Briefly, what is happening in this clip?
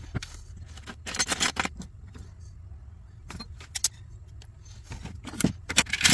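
Computer expansion cards, loose screws and metal brackets clattering and scraping on a wooden workbench as the cards are handled and piled up: scattered clicks and knocks.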